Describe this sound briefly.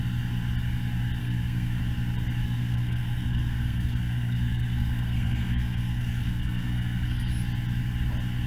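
Steady low hum of room background noise, with a few constant low tones and no distinct events.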